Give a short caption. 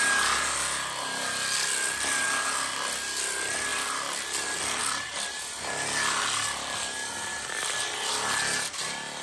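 Cordless DeWalt power saw running steadily as it cuts into a peeled log.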